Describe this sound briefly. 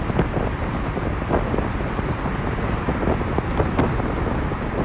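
Steady road and engine noise of a car driving through a rock road tunnel, heard from inside the car.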